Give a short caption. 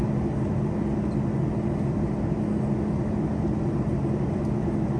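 Boeing 737 MAX 8's CFM LEAP-1B turbofan engines and airflow heard from inside the cabin over the wing in flight: a steady low drone with a constant hum.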